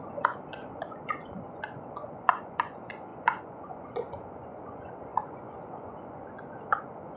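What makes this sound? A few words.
clicks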